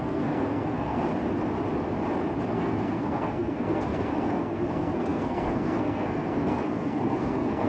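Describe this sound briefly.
Electric local train running along the track, heard from on board: a steady rumble of wheels on rail.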